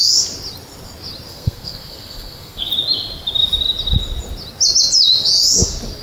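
Wild songbird singing: a quick, high, sweeping phrase at the start, a lower rapid trill about two and a half seconds in, and the sweeping phrase again about four and a half seconds in.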